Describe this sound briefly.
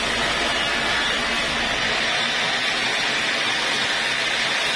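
Band sawmill blade running steadily through an acacia log, a continuous hissing saw noise.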